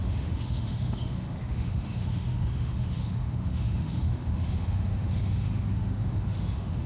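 Steady low rumble of wind on the microphone, with small birds chirping several times in the first half.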